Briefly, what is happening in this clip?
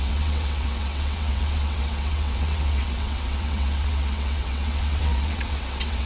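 Semi truck's diesel engine and tyres droning steadily, heard inside the cab while driving, with a strong low rumble.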